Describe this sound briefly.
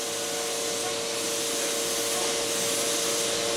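Holz-Her ProMaster 5-axis CNC router running while machining door joints. It gives a steady whine of several held tones over a constant rush of noise, growing slowly louder.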